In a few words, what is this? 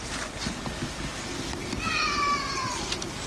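animal call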